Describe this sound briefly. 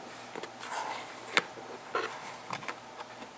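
Long fingernails tapping and scratching on a cardboard box: a steady run of quick, light, irregular clicks, with a few brief scratches.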